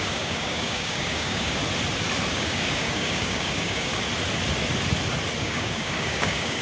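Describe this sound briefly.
Strong storm wind gusting through trees, with rain and wind buffeting the phone's microphone as a steady roar.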